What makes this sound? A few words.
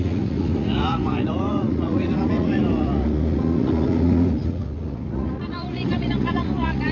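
jeepney engine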